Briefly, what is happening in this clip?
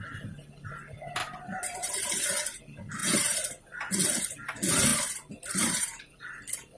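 Industrial single-needle lockstitch sewing machine stitching in short bursts, with cloth rustling as the fabric is guided and shifted under the presser foot.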